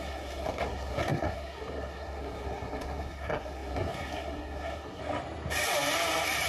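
Tigercat 822D tracked harvester's diesel engine running steadily, with a few sharp knocks as the Tigercat 570 head handles logs, and a loud harsh burst of high whining noise for about a second and a half, about five seconds in, as the head works a log.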